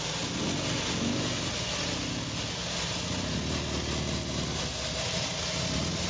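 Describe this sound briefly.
EcoJet's helicopter gas-turbine engine running.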